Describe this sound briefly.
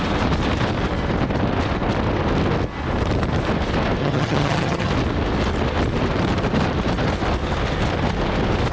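Loud, steady wind rushing over the microphone of a camera mounted outside a tractor-trailer travelling at highway speed, with low road and vehicle noise beneath it.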